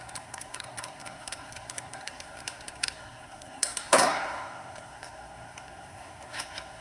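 Small screws being backed out of a plastic tool housing with a hex driver: a string of light metal-on-metal clicks, then one sharp knock about four seconds in and a few more clicks near the end, over a faint steady tone.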